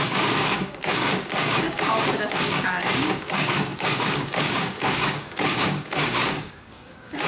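Cuisinart food processor pulsed in short bursts, about two a second, its blade chopping onion, scallions, tomato, habanero and cilantro into a minced relish.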